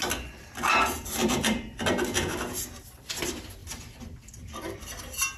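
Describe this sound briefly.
Headlight mounting ring and its tension spring being worked into a 1977 Chevy Camaro's headlight housing by hand: scraping and rubbing of the parts, with irregular sharp clacks.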